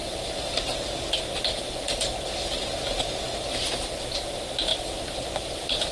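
Typing on a computer keyboard: scattered, irregularly spaced keystrokes, fairly faint.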